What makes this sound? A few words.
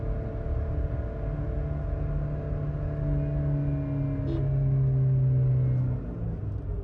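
truck engine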